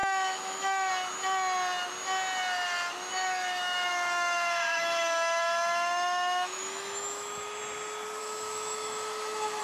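Small plunge router whining at high speed while its thin straight bit cuts a shallow round recess into wood for a coin inlay. The level pulses as the bit is worked into the cut, the pitch sags under load, and about two-thirds of the way in the tone shifts higher and slightly quieter as the cutting eases.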